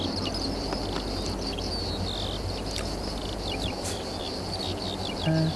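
Outdoor ambience of small birds chirping in quick, short calls over a steady low background hum. A short pitched sound comes near the end.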